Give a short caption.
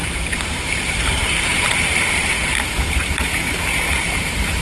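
Sailing yacht under way: a steady rush of water along the hull with wind buffeting the microphone as a low rumble.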